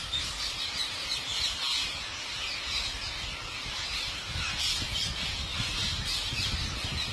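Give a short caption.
A huge flock of green parakeets screeching and squawking together: a dense, unbroken din of overlapping shrill calls that swells louder at moments.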